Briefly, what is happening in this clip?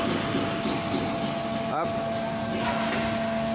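Cheetah C fighter's main landing gear retracting in a gear-swing test on jacks, against a steady hum of ground hydraulic power.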